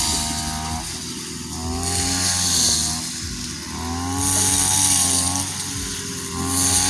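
Small petrol engine of a paddy-harvesting machine running under load. Its pitch sags and recovers about every two and a half seconds, with a hissing rush that comes and goes on top.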